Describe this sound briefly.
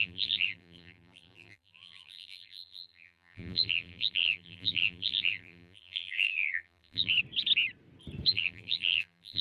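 Red-whiskered bulbul calling, a female's calls of the kind used to rouse males.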